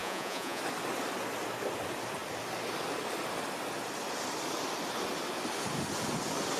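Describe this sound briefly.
Small waves lapping on a lake.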